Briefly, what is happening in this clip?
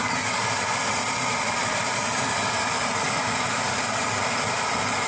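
1920s Primus pressure stove burner running flat out with a steady rushing noise. It cannot be turned down: the heat can only be eased by lifting the pan higher.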